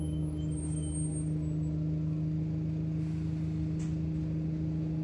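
Diesel engine of an Alexander Dennis Enviro 200 single-deck bus running at a steady pace, heard from inside the passenger saloon as a low drone with a steady hum. A single short click comes about four seconds in.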